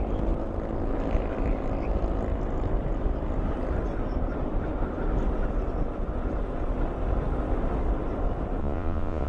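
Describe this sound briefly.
Motorcycle riding along at road speed.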